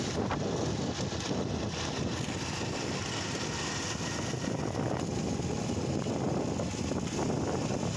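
Steady, loud wind rush on the microphone of a moving vehicle, with the vehicle's engine and the rumble of its tyres on the rough road beneath it.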